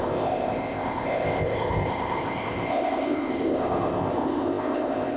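JR Kyushu 885 series electric train pulling away from the platform. Its drive gives a whine of several tones that climb in pitch as it gathers speed, over a steady rumble of wheels on the rails.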